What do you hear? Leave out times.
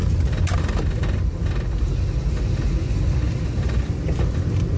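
Steady low road and engine rumble of a Nissan March (Micra) driving, heard from inside the car.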